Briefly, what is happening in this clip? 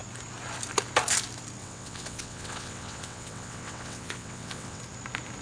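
Outdoor ambience.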